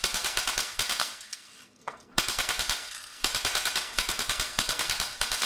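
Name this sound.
BB machine gun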